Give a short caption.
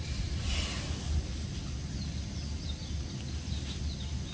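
Outdoor ambience: small birds chirping now and then over a steady low rumble.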